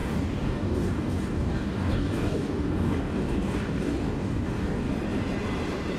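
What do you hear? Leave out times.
Double-stack container well cars of a freight train rolling past: a steady rumble of steel wheels on rail, with scattered clicks as the wheels cross rail joints.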